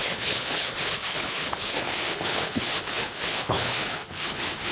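Blackboard duster rubbing chalk writing off a chalkboard in quick back-and-forth strokes, about four a second, with a short pause near the end.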